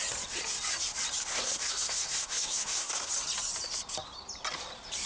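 Close rubbing and scraping noise with a rapid flutter of fine ticks, easing off about three and a half seconds in, then a few light knocks.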